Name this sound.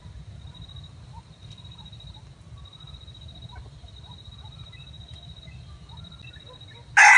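rooster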